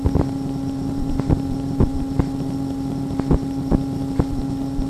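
Steady low hum from the recording setup, with scattered short clicks every half second to a second.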